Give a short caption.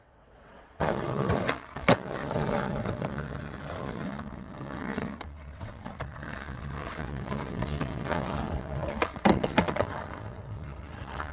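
Skateboard on concrete.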